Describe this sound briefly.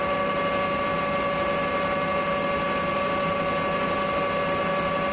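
Bell OH-58 helicopter's turboshaft engine and rotors running steadily, a constant high turbine whine over an even rush of noise.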